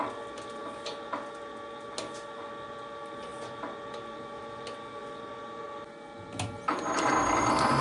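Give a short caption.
Small metal lathe: a few clicks as the work is handled in the chuck.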